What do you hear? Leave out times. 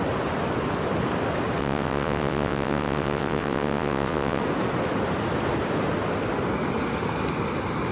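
Shallow mountain river rushing and splashing over rocks.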